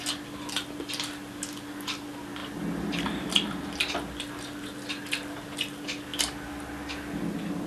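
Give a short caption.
Close-miked eating: wet chewing and many short mouth clicks and smacks as a woman eats rice and curry-soaked boiled egg by hand, with her fingers mixing rice on the plate. A steady low hum runs underneath.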